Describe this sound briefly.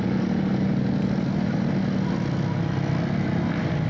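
Engines of a group of four-wheeler ATVs and side-by-sides running together as they ride off, a steady low hum with no break.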